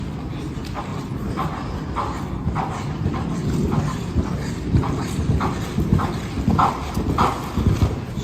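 Hoofbeats of a grey horse moving over the sand footing of an indoor arena, a steady rhythm of soft beats that grows louder as the horse comes closer.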